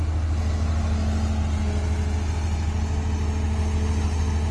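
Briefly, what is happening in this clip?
Heavy construction machine's diesel engine running steadily under load, a deep, even rumble with a faint pitched drone above it that rises and falls a little.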